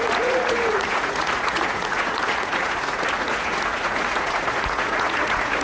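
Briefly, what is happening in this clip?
Audience applauding steadily and warmly, with scattered voices calling out and whooping above the clapping.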